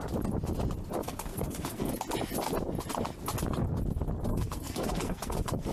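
Rapid, irregular hoofbeats of a ridden horse moving fast along a soft, muddy, grassy track.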